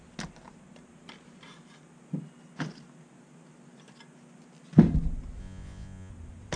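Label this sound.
car hatch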